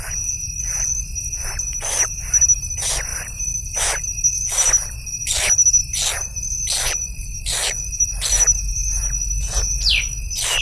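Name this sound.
owl chicks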